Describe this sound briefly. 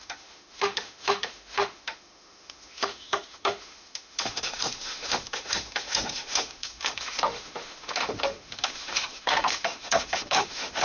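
Machete chopping and trimming green bamboo poles.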